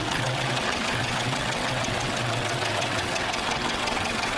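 Famulus tractor's diesel engine running steadily with a rapid, even knocking clatter.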